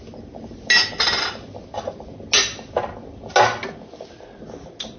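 Glass jar of salt being opened: the lid twisted off with a short scrape, then a few separate clinks and knocks of glass and metal.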